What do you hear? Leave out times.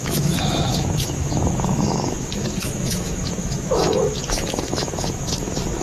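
Tabby kitten purring softly right against the microphone.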